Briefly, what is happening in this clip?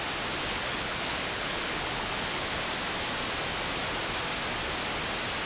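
Steady radio static: the AirSpy Mini software-defined receiver's hiss on the ISS 145.800 MHz downlink, with no voice getting through while the station is only a few degrees above the horizon.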